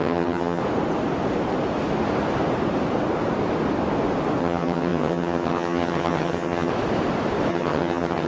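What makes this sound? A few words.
wind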